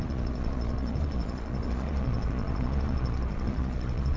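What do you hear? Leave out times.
Wind buffeting the microphone of a camera on a moving e-bike: a loud, steady low rumble, with the bike's rolling noise on pavement beneath it.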